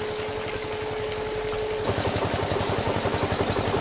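Small DC water pump whining steadily at a single pitch, with spraying water hissing over a toy tractor. About halfway through, the whine gives way to a louder, rapid pulsing rattle with more hiss, at about a dozen pulses a second.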